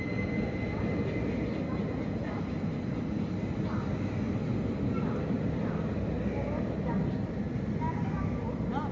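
Indian Railways passenger coaches rolling slowly past the platform, a steady low rumble from the wheels and running gear, with people's voices faintly in the background.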